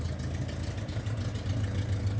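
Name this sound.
car engine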